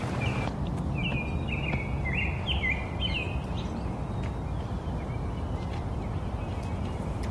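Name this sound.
bird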